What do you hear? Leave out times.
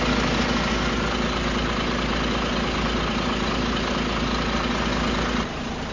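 Volvo FE 250.18 truck's six-cylinder diesel engine idling steadily, close up at the open front panel. The level drops suddenly and the idle carries on more faintly.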